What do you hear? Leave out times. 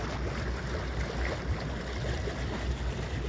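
Steady rush of wind and sea water around a small boat out on the water, with a low rumble underneath.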